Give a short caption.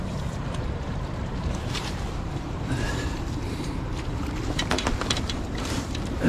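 Steady wind rumble on the microphone.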